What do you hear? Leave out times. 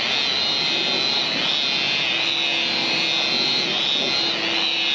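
DeWalt rotary polisher running steadily with a buffing pad on a car's painted bonnet, its high motor whine wavering slightly in pitch as it is worked over the panel.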